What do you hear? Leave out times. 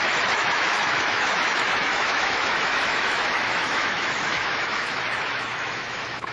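A steady rushing hiss with no clear pitch or beat.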